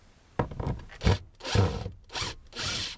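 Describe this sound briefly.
Cordless drill-driver running in four short spurts, each rising in pitch as the motor spins up, as it works the screws of a solar charge controller's mounting. Sharp knocks and clicks of handling fall between the runs.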